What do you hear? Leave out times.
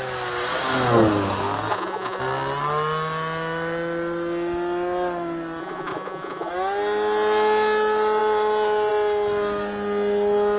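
Engine of an RC Phoenix Edge 540 model aerobatic plane with a can muffler, buzzing steadily in flight with the pitch rising and falling as the throttle changes.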